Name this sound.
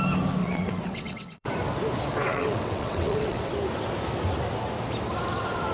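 bird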